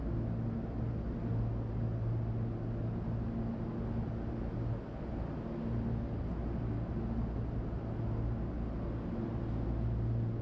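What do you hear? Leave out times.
Steady low electrical hum of a Hankyu electric train's on-board equipment while the train stands still.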